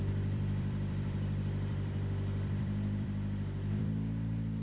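Nissan 240SX's engine running at idle, its revs rising a little about four seconds in.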